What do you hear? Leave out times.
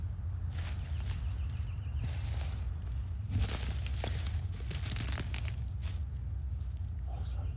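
Footsteps crunching through dry leaf litter and pine needles, in several spells of walking with pauses between, over a steady low rumble. Two louder low thuds come early on the steps.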